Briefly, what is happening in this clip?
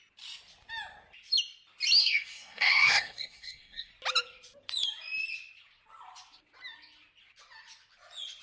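Pet parrots calling: first a long stretch of rapid, high, clicking chatter.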